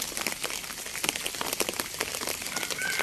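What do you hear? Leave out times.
Steady rain: a dense patter of drops striking a surface.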